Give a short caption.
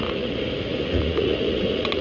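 Small boat's motor running steadily with a low hum, muffled by a waterproof camera case.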